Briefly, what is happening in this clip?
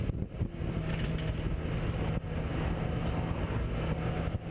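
Mazda MX-5 race car's four-cylinder engine heard onboard at racing speed, its pitch climbing through the gears several times, with short drops at the shifts and lifts, over a constant rush of wind and road noise.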